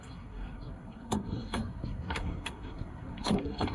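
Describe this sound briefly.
Scattered light clicks and clinks of gloved hands working the fuel filter canister and its mount on the tractor's engine.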